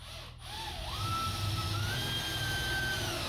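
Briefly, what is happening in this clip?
Handheld power drill run in three trigger pulls.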